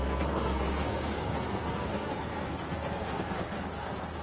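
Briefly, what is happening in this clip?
Heavy diesel construction machinery running with a steady low drone.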